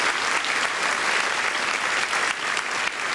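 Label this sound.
audience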